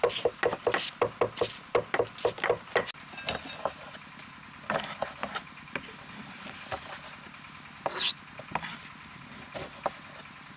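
Cleavers chopping on a wooden chopping block in a quick run of knocks, about three a second, which stop about three seconds in. After that a cleaver slices small limes on the block, making a few soft cuts and scrapes over a faint steady low hum.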